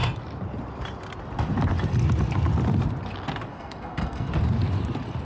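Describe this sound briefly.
Stunt scooter wheels rolling on concrete, a low rumble that swells and fades.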